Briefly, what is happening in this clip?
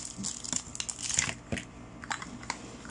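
Plastic toy makeup pieces being handled and packed away: a few sharp plastic clicks and taps.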